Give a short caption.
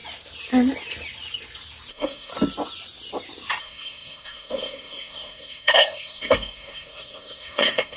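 A few scattered sharp clicks and knocks.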